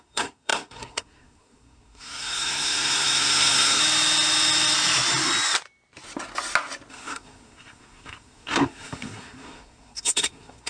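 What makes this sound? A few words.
power tool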